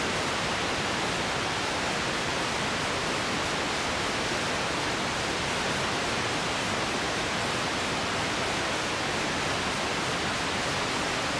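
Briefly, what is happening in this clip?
Steady, loud hiss of static with no other sound, the kind of noise left on the soundtrack of an old film or tape transfer.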